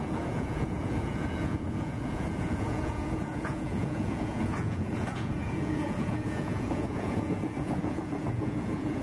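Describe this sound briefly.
Freight train passing close by at speed: a steady, loud rumble of steel wheels on the rails, with clickety-clack over the rail joints.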